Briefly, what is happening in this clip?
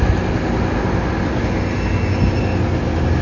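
A large vehicle's engine idling: a steady low hum with a few held tones, over general street traffic noise.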